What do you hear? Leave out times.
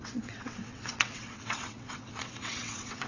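Dry, brittle pages of an old dictionary rustling and crinkling as they are leafed through and handled.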